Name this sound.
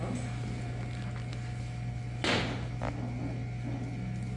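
room tone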